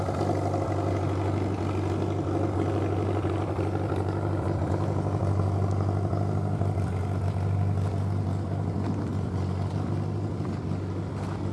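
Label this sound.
locomotive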